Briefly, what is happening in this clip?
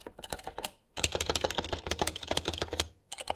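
Realforce R2 keyboard with 55 g Topre switches being typed on fast in continuous runs, broken by a few short pauses.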